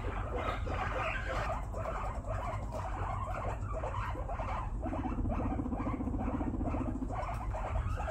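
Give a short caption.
Guinea pigs vocalising, a long run of rapid soft pulsed chatter.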